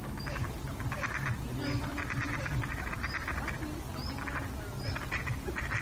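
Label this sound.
duck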